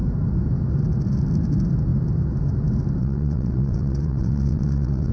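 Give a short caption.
Steady low roar inside a Boeing 737 cabin in flight: engine and airflow noise, unchanging throughout.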